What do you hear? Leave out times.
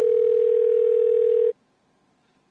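Ringback tone of an outgoing iPhone Wi-Fi call, captured straight from the phone's audio.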